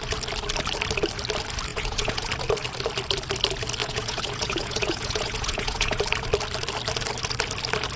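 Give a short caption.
Water pouring and trickling steadily, as from outlet pipes spilling into the sea.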